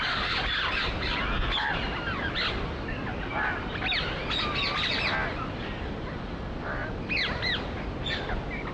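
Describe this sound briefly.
Birds chirping and calling, many short high calls overlapping one another, with a few brief lulls.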